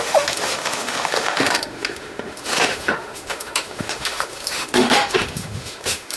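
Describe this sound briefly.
A parcel locker being opened and a plastic mailer package pulled out and handled: a rapid run of clicks, knocks and plastic rustling.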